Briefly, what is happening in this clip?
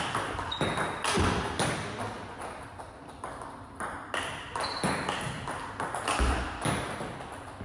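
Table tennis balls being hit in a fast multiball drill.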